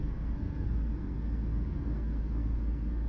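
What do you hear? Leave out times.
Steady cabin noise of a Boeing 777-200ER taxiing, heard from inside the cabin: a low rumble from the Rolls-Royce Trent 892 engines at idle and the rolling aircraft, with a few faint clicks.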